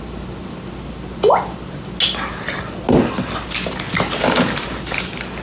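Swallowing a drink, then a thick glass set down with a thump on a wooden board about two and a half seconds in, followed by a few small clicks and wet mouth sounds.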